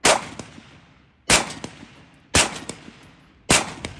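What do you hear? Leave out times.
San Tan Tactical STT-15 AR-15-style rifle chambered in .223 Wylde, fired semi-automatically in a slow, steady string.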